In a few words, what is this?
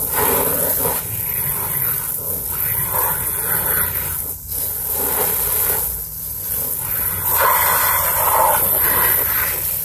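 hose spray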